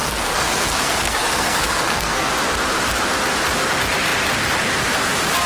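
Strong wind buffeting the microphone over the steady rush of choppy sea around a sailing yacht.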